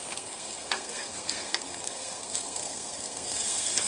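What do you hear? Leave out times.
Bacon and a vegetable hash frying on a Blackstone griddle's steel plate.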